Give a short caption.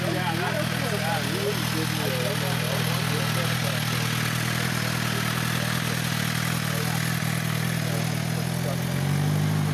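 Sport motorcycle engines idling steadily at close range.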